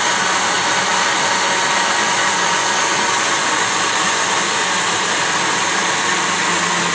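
Electric countertop blender motor running steadily, blending chopped plums and peaches with water into juice.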